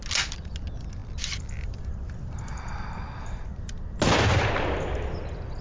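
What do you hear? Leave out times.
Sharp cracks over a low rumble.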